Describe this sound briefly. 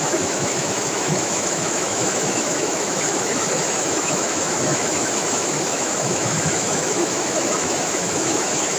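River water pouring over a low weir and through rapids: a steady, even rush of water, broken by two very brief dropouts.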